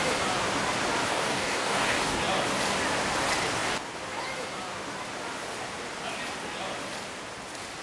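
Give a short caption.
Outdoor ambience.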